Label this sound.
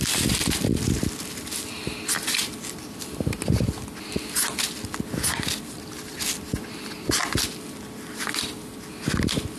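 card pack wrapper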